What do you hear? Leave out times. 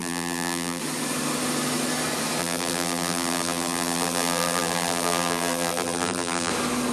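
Class 170 Turbostar diesel multiple unit with its underfloor diesel engines running steadily at the platform.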